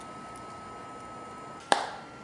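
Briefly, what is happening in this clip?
Wood burning in a BioLite camp stove: scattered sharp crackles and pops.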